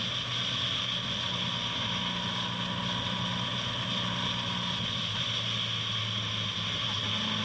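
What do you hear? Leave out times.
Honda ST1300's V4 engine running at a steady cruise under a continuous high hiss of wind and road noise.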